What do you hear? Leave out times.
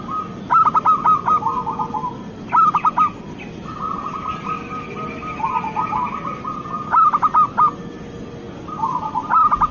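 Zebra dove (perkutut) cooing.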